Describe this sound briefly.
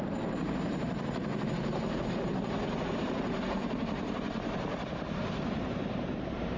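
Boeing CH-47 Chinook tandem-rotor helicopter flying low overhead.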